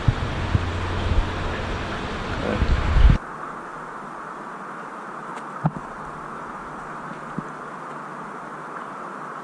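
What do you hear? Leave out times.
Water sloshing and splashing as a person wades in a shallow fish pool handling a landing net, over a loud, low rumble.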